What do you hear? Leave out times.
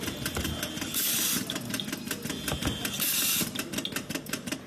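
Handheld automatic screwdriver with an auto-feed screw system driving screws into a switch circuit board. Rapid, even clicking runs throughout.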